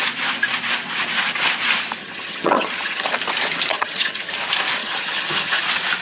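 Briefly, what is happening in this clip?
Hands scrubbing a standard poodle's wet, lathered coat: a quick, steady run of rubbing strokes.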